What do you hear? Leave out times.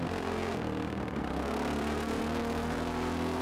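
Honda XR dirt bike's single-cylinder four-stroke engine running hard, recorded on board the bike. The pitch rises and falls as the throttle is opened and shut, with short drops in revs several times.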